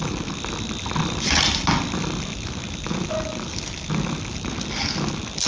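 Ragdoll cat purring softly in a slow, pulsing rhythm, with a few faint sharp taps and rustles about one and a half seconds in and again near the end.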